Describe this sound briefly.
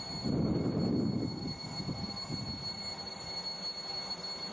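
A train running through the station.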